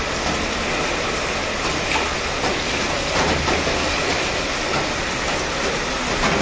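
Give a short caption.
Steady rain falling: an even hiss with faint, scattered drop ticks.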